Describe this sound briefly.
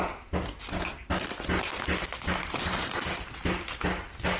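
Clear plastic zip-top bag crinkling and rustling in the hands as it is opened and handled, a rapid string of short crackles.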